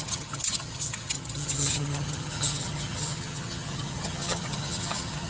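Light clicks and rattles of the plastic locking levers on a truck's engine computer (PCM) wiring connectors being pushed forward by hand. Underneath runs a low engine hum that grows louder about a second in.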